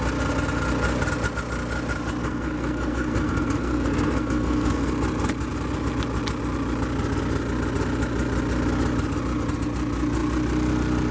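A 2008 Ski-Doo MXZ X 800R's two-stroke 800 twin idling steadily through a mild aftermarket exhaust can.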